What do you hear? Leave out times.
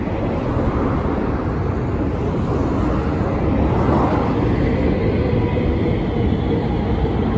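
Train running: a steady rumbling noise with a low hum that swells louder.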